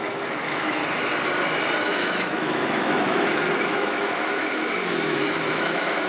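Steady street traffic noise, with a motor vehicle's engine passing and changing pitch about four and a half seconds in.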